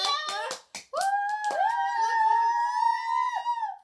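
Girls' voices laughing, with a few sharp hand claps, then from about a second in a long, high-pitched held vocal 'aaah' that lasts nearly three seconds.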